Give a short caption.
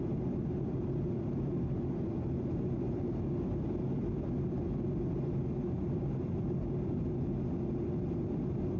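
Steady cabin noise of a Boeing 737-800 in cruise: the low hum of its engines and rush of airflow, heard from a window seat inside the cabin, unchanging throughout.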